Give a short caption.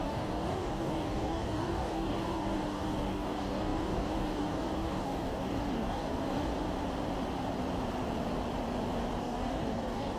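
Motorcycle riding at highway speed.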